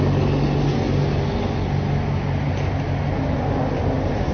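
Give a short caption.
Motor vehicle engine running with a steady low hum.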